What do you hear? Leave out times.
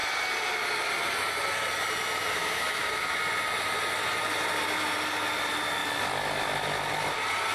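A few knocks.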